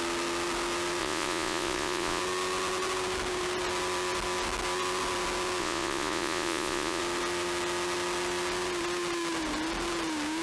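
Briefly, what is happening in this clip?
Onboard sound of a 300-class supersport race motorcycle's engine held at high revs with a steady note, over wind noise on the microphone.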